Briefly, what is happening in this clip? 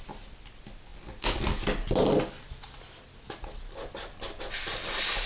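Utility knife slitting the tape seal on a small trading-card box, with scrapes and light knocks as the box is handled.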